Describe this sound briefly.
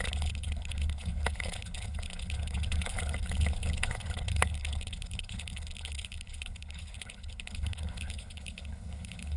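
Mazda Miata roadster driving with the top down: a steady low rumble of engine, tyres and wind buffeting the open cockpit.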